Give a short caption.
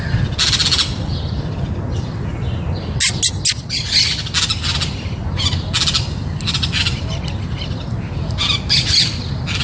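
Wild parrots calling in an agitated flock.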